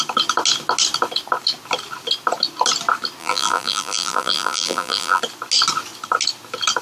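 Plastic spoon stirring copper sulfate solution in a plastic beaker: faint, irregular clicking and tapping of the spoon against the beaker, several clicks a second, while table salt dissolves.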